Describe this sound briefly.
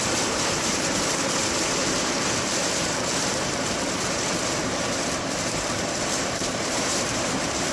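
Heavy rain falling on a car's roof and windshield, heard from inside the cabin as a steady hiss, while the car drives on wet road in the downpour.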